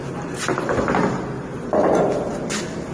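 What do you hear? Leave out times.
Knocks and clatter over a steady background hum.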